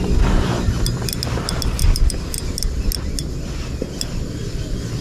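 Wind rumbling on the microphone, with a scatter of light, sharp clicks at an uneven pace.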